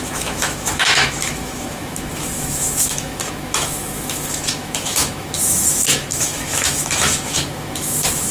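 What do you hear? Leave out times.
Tarot cards being picked up off a hard tabletop and gathered into a pile: a string of light clicks, taps and brief sliding swishes of card stock.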